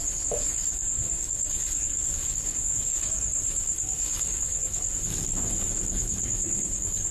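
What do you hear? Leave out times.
Crickets trilling steadily at a high pitch, over scattered soft clicks and smacks of a hand mixing rice and curry on a plate and of chewing.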